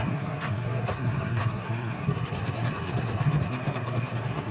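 Steel nib of a TWSBI ECO fountain pen scratching on sketchbook paper: a few light taps, then from about halfway quick, even back-and-forth strokes as it fills in a small square with ink. A steady low hum runs underneath.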